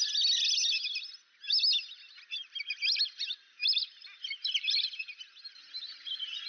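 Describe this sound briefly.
A flock of lesser whistling ducks calling, many high whistled calls overlapping in rapid, uneven bursts.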